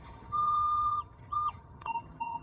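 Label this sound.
metal detector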